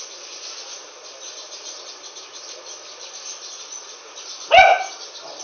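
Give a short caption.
A dog barking.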